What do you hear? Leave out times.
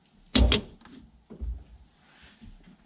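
Handling noise as a cordless drill is set down on the floor and a perforated metal parcel tray is lifted and fitted up under the dashboard: a scattered string of clicks, clunks and short scraping rattles.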